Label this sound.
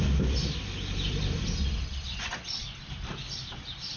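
car engine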